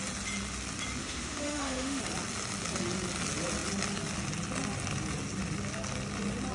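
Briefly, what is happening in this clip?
Cantonese sizzling beef clay pot (jeejee pot) hissing steadily as the hot meat and aromatics are stirred with a metal spoon.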